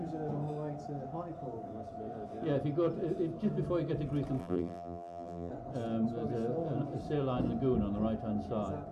Saltholme Bird Sanctuary
A former industrial site converted into a bird sanctuary, Saltholme is surrounded by the landscape that inspired Ridley Scott's opening sequence of Blade Runner - active and disused chemical plants, ship breakers, and a nuclear power plant.